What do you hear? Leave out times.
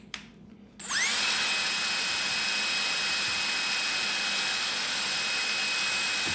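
Cordless drill spinning a paddle mixer to blend two-part epoxy resin and hardener.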